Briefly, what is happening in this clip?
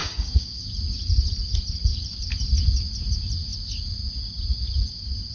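A steady, high-pitched chorus of insects trilling, with a low rumbling noise underneath and a few sharp clicks.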